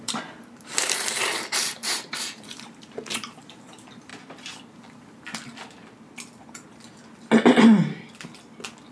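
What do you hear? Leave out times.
Boiled crawfish being peeled by hand: scattered shell cracks, snaps and wet squishes.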